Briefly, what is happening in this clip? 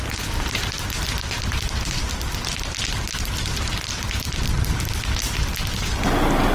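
Forest fire burning through undergrowth, crackling with many irregular sharp pops over a low rumble.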